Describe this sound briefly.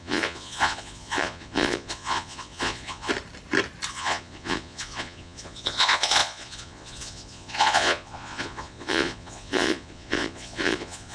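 Hard clear ice being bitten and chewed: a run of sharp, irregular crunches and cracks as chunks break off the block and are ground between the teeth.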